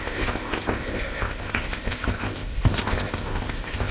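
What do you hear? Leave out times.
Mountain bike being ridden fast down a dirt singletrack: tyres rolling over dirt and roots, with the bike's chain and frame rattling in many sharp clicks over the bumps, and wind rumbling on the microphone.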